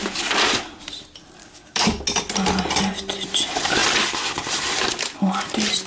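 Loose sheets of paper being handled and shuffled close to the microphone, with rustles and crackles that get busier about two seconds in. A soft, murmured voice comes and goes under the paper.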